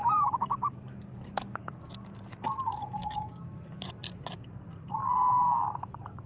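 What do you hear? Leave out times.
Zebra dove (perkutut) cooing.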